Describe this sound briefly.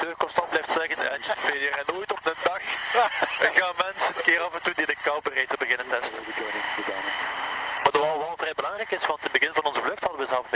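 Voices talking over the headset intercom of a light aircraft in flight, with steady engine and cabin noise running underneath.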